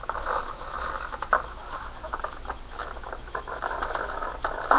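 Scissor point scratching and poking at a cardboard egg carton, scoring an outline to cut along: irregular short scratchy scrapes and taps, with a louder scrape near the end.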